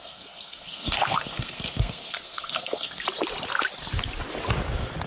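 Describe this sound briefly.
River water splashing and lapping at the bank as a brown trout is released from the hand, with several sharp splashes.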